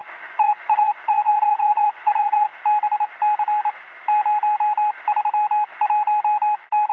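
Morse-code-style beeping: a single tone keyed on and off in quick short and longer pulses, over a hiss of radio static.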